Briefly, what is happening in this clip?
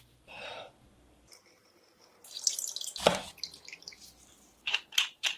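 Kitchen food-prep sounds in quick succession, with no talk.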